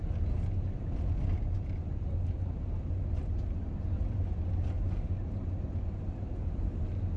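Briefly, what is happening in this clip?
Steady low road and engine rumble heard from inside the cabin of a Nissan NV350 van while it drives along a paved road.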